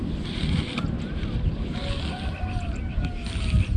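Wind buffeting an action camera's microphone with a rough, uneven rumble, and a few faint bird whistles rising and falling around the middle.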